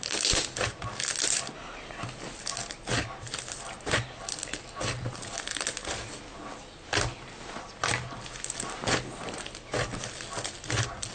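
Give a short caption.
Hands stretching, folding and squishing soft slime mixed with clay, giving irregular crackling, crinkly tearing sounds as the stretched slime pulls apart and air pockets pop.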